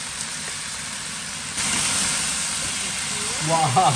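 Spiced chicken pieces frying in a pan with a steady sizzle. The sizzle grows louder a little under two seconds in, as chopped red onion goes into the hot pan.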